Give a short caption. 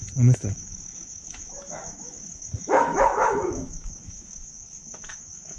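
Crickets chirping in a steady high trill, with scattered footstep-like clicks. A few short, louder sounds stand out over them.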